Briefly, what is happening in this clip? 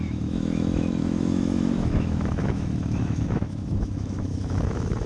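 Pit bike engine heard from on board, revving up and easing off again and again as it rides a dirt track.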